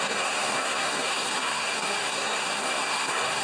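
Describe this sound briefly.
Champion 4000-watt generator's 196cc single-cylinder engine running steadily just after a pull-start.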